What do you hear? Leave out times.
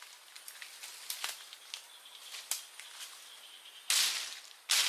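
Footsteps crunching through dry forest leaf litter, with twigs snapping in irregular clusters of sharp cracks.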